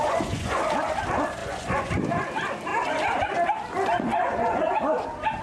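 Many dogs barking and yipping at once in a dense, overlapping chorus that goes on without a break.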